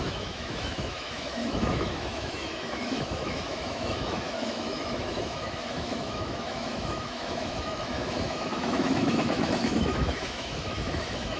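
Freight train of tank cars rolling past close by: steady rumble and clatter of steel wheels on the rails, with a louder stretch of rapid clacking about eight and a half to nine and a half seconds in.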